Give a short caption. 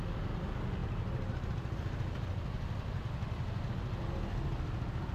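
Steady street traffic noise with a heavy low rumble, running on without a break.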